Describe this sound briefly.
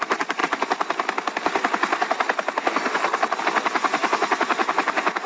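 Two small DC hobby motors spinning the plastic rotor blades of a homemade cardboard model helicopter: a loud, steady, fast whirring rattle.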